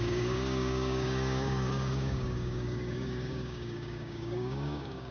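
Homemade racing lawn tractor's 440 twin-cylinder two-stroke snowmobile engine running hard as it drives off. About four seconds in it revs up with a rising pitch, and it grows fainter as it pulls away.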